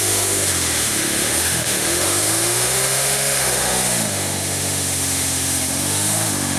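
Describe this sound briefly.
Single-cylinder trail bike engines revving.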